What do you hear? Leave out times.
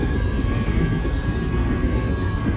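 Double-stack container cars of a freight train rolling past close by: a loud, steady rumble of steel wheels on rail.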